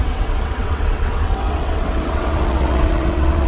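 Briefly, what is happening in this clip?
Smart car's small three-cylinder petrol engine idling just after a start, heard from inside the cabin as a steady low rumble.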